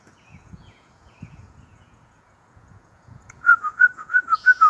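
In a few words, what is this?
whistling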